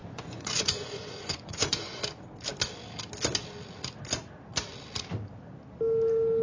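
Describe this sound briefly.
A telephone clicking sharply over and over, an irregular run of about fifteen clicks.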